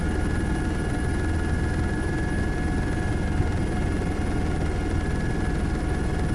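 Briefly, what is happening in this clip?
Helicopter in flight heard from inside the cabin: a steady, loud engine and rotor drone with a constant high whine over it, unchanging throughout.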